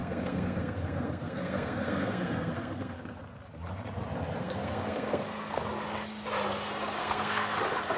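Suzuki Ertiga MPV engine revving hard under load as it climbs a steep loose dirt-and-gravel slope, with tyres scrabbling and kicking up gravel. The engine pitch climbs, drops briefly about three and a half seconds in, then holds high and steady.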